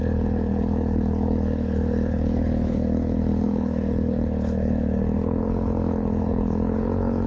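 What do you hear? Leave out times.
Yamaha Grizzly ATV's single-cylinder four-stroke engine running steadily as the quad is ridden, its pitch rising and falling a little with the throttle.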